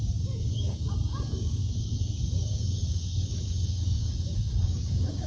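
Steady, high-pitched chorus of insects such as crickets, with a low steady rumble beneath it and a few faint chirps.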